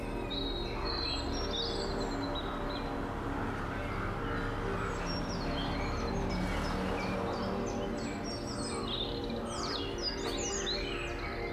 Soundscapes > Urban
20250413 0954 Kiel Koldingstr
Street Cafe on a quiet Sunday morning: birds singing, in a distance church bells, some pedestrians and distant traffic noise.
soundscape, town, street, field-recording, city, urban, ambience